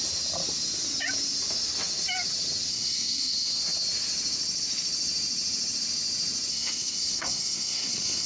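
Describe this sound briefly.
Stray cat meowing a few times in short calls.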